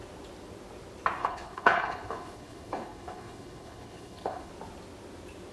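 Silicone spatula knocking and scraping against a glass mixing bowl while stirring a thick peanut sauce: a handful of light, irregular clinks, the loudest about two seconds in.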